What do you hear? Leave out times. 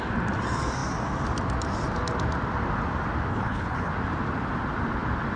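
Steady city street background noise, mostly road traffic, with a few faint clicks.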